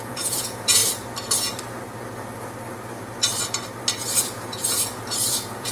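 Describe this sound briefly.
Fingers rubbing and scraping across sandblasted glass, stripping off dried fabric-paint resist.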